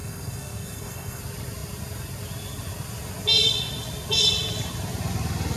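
A vehicle engine runs with a steady low rumble, and a horn gives two short toots about three and a half and four and a half seconds in.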